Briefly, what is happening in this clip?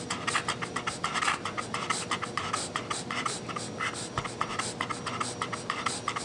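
English bulldog panting rapidly and evenly, quick short breaths through its open mouth.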